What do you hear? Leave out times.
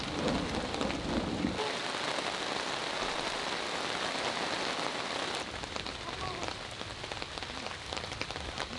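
Heavy rain falling steadily on a camping tarp.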